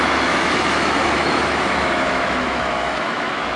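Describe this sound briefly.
A VDL Berkhof Jonckheer city bus driving past.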